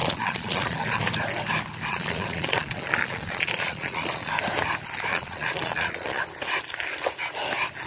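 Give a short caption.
Steady crunching footsteps on a gravel road as a three-month-old Labrador retriever puppy walks on a leash with its handler, carrying a long stick in its mouth.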